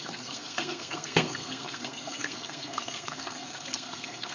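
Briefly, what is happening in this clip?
Chicken karahi gravy simmering in an uncovered pot on the stove.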